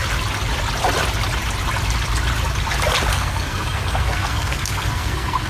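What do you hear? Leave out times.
Shallow creek water trickling steadily over rocks, with a few brief sharp clicks now and then.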